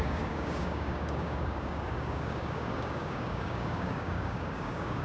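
Steady outdoor traffic noise: an even low rumble of distant road traffic, with a few faint light ticks.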